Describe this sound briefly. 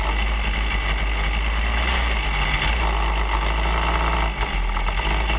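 PRD two-stroke TaG kart engine running at low revs as the kart slows and rolls to a stop.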